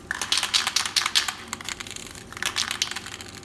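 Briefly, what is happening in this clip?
Aerosol spray paint can hissing in repeated bursts as fluorescent yellow paint is sprayed onto a test panel.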